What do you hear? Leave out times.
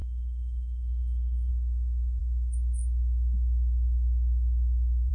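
Steady low electrical hum with a few faint overtones.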